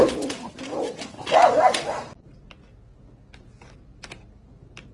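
A dog barking and whining for about two seconds, its calls rising and falling in pitch, then a lull with only a few faint taps.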